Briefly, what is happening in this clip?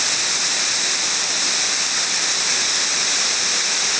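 A 45-foot waterfall pouring steadily over a rock ledge: a loud, even rush of falling water.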